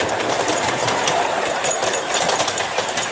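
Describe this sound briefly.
Miniature railway train running along the track: a steady rumble of small wheels on the rails with frequent clicks over the rail joints.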